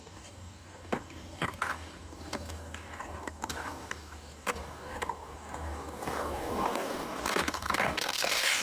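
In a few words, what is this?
skateboard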